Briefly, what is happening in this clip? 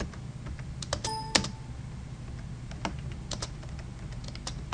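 Clicking at a computer as checkboxes are ticked one by one.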